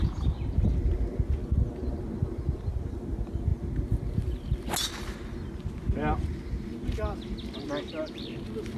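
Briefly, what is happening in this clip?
Golf driver striking a teed ball.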